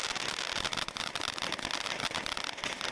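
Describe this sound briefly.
Ground fountain fireworks spraying sparks: a steady, loud hiss thick with rapid crackling.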